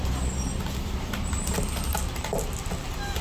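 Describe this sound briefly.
Kitten's claws scratching and snagging on a sisal-rope scratching post: scattered light scratches and clicks.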